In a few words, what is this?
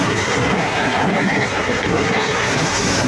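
vehicle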